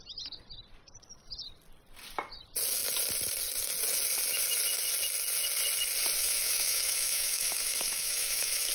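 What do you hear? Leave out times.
Water poured into a glass bowl in two short bursts among faint high chirps and a few sharp clicks.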